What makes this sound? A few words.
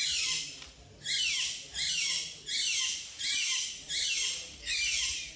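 bird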